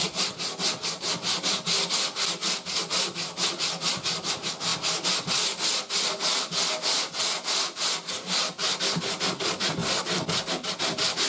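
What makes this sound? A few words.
sanding block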